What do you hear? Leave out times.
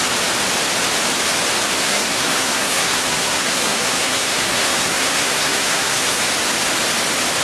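Trümmelbach Falls, a waterfall inside a cave, crashing through a narrow rock gorge: a loud, steady rush of falling water.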